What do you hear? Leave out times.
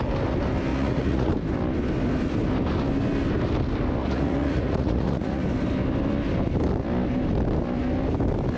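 Kawasaki KX450 dirt bike's four-stroke single-cylinder engine running under way, its pitch rising and falling as it revs, with heavy wind noise on the microphone.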